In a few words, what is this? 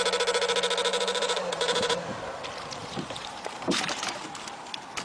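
fish shocker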